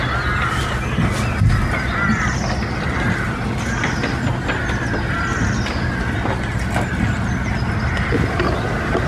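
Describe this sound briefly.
Small birds chirping over and over in short repeated phrases.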